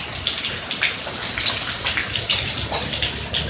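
Rain falling steadily on pavement: a constant hiss with many small drop impacts.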